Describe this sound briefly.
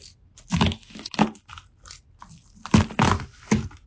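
Crisp crackling and crunching of wax-coated, slime-soaked melamine sponge pieces being cut and crushed. The sound comes in irregular bursts.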